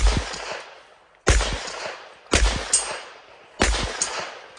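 Gunshots from other shooters on the firing line: four sharp reports a little over a second apart, each with a short echoing tail.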